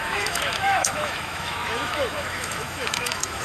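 Overlapping voices of spectators and players chattering in the background, with one sharp smack a little over half a second in.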